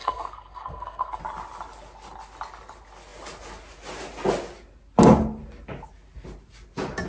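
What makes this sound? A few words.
pouring liquid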